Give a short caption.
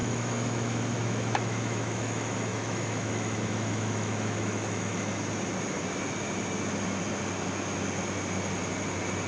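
Cockpit noise of an ATR 42-600 under power: a loud, steady drone from its two Pratt & Whitney PW127M turboprops and six-blade propellers.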